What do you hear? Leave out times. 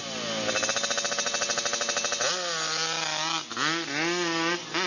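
Yamaha RX-King two-stroke single-cylinder engine through a BKJ Proseries stainless exhaust, revved repeatedly at standstill, the revs rising sharply and falling back each time. Later the bike is ridden, its revs climbing and dropping over and over.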